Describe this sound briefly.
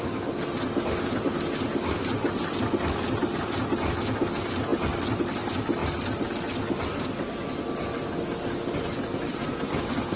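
Shinohara 75 five-colour sheetfed offset press running, a loud steady mechanical din with rapid, even clatter and a constant hum.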